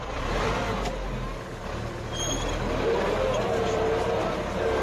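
MTZ 820.2 tractor's diesel engine running steadily under load while ploughing, heard from inside the cab. A higher wavering whine joins about three seconds in.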